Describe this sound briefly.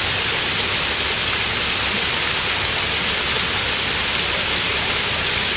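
Small waterfall spilling in many thin streams over stacked stone ledges into a shallow pool, a steady, even splashing.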